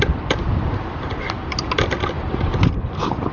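Wind rumbling on the microphone, with a scatter of irregular sharp clicks and ticks.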